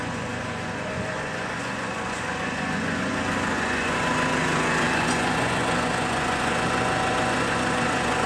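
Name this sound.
diesel engine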